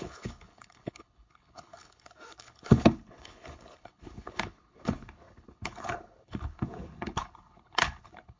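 Clear plastic packaging crinkling and rustling while the tire inflator's coiled hose and parts are handled, with scattered knocks; the loudest is a thud about three seconds in.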